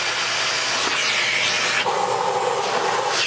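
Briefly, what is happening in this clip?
Dyson vacuum cleaner running steadily as its nozzle is worked over a cat's coat.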